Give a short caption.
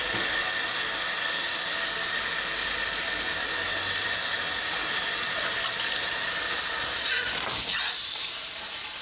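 Kitchen tap water running as lettuce is rinsed, over a steady sizzle of peppers frying in a pan.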